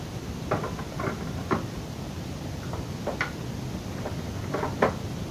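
Short plastic clicks and knocks, about six of them with the loudest about four and a half seconds in, from hands handling an opened Avant UPS's plastic housing as its battery is set into it.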